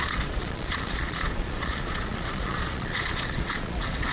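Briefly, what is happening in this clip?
Newspaper rubbed, scrunched and crumpled against a muskrat pelt on a stretcher to flesh it, heard as faint, irregular bouts of rustling and crinkling with a few sharper crackles.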